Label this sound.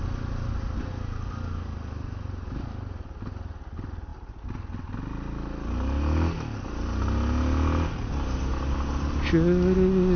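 motorcycle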